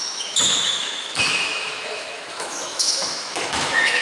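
A basketball bouncing on a hardwood court several times at an uneven pace, with high-pitched sneaker squeaks from players moving, echoing in a large sports hall.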